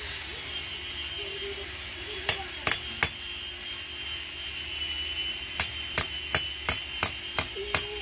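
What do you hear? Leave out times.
Forge air blower running with a steady hiss, with a few single sharp knocks.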